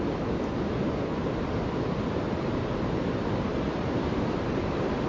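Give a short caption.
Fast river current rushing steadily, a constant even roar of moving water.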